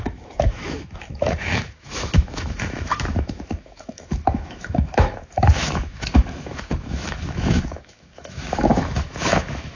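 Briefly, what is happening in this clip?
A dog gnawing a lamb bone: irregular runs of crunches and clicks of teeth on bone, broken by short pauses.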